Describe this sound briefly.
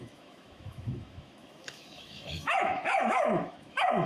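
German Shepherd puppy barking.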